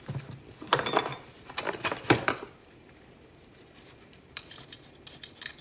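Metal chopsticks clinking and clattering as they are picked up and handled. There are two clusters of sharp clicks, the first with a brief metallic ring, the second lighter as the chopsticks work into the soil.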